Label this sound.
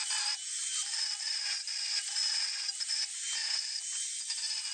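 angle grinder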